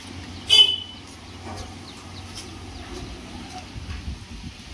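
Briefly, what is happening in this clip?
Bystanders talking in the background, with scattered light taps and clicks.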